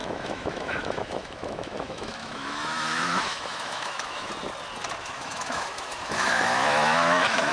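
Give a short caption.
Enduro dirt bikes riding past one after another, their engines revving up and down as they work through the course.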